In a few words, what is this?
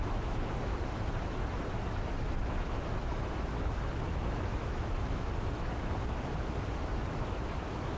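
river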